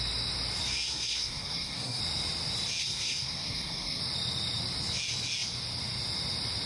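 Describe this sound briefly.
Night insect chorus: a steady high cricket trill.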